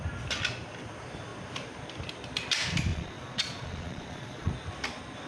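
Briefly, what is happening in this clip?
Plastic toy cars being handled and knocked together: irregular clicks and clacks, with a few louder knocks, over a steady background hiss.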